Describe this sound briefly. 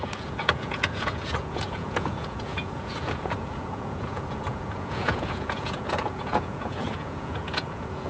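Plastic centre-console trim and wiring connectors of a BMW E46 being handled: many scattered clicks, taps and rattles as connectors are unplugged and trim pieces are worked loose.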